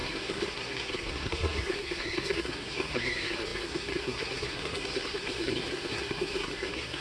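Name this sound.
pouring water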